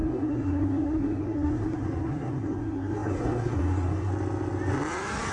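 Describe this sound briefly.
A Whipple-supercharged Ford Mustang GT's 5.0 V8 revving up and down just after a burnout. After a cut, drag-car engines are held at steady high revs on the starting line.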